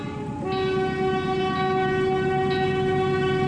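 Locomotive air horn sounding one long, steady chord-like blast that starts about half a second in and stops near the end, over a low rumble.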